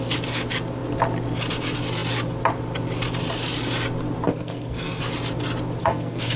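A small kitchen knife peeling the skin off a green apple: faint scraping, rasping strokes as the blade cuts around the fruit, with a few short ticks along the way.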